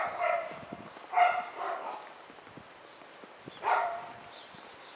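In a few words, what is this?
dog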